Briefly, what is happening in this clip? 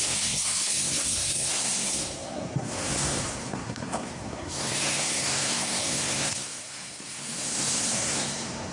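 CNC router spindle running at high speed while its bit cuts into pink foam board, making a loud, steady hiss.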